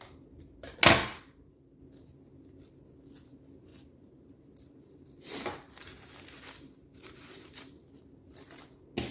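Coffee-filter paper rustling and crinkling as a paper lily is handled and shaped, among a few short sharp knocks on the table, the loudest about half a second in and two more near the end.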